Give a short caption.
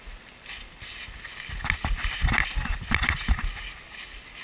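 Running footsteps crunching through dry fallen leaves.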